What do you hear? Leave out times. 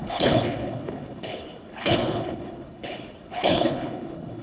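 Airsoft gunfire.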